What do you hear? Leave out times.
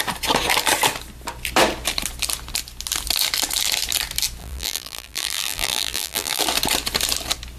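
Wrapping being torn and crinkled as a sealed trading-card box is opened, with the cardboard box and the cards inside handled.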